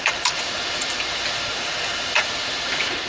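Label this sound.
computer keyboard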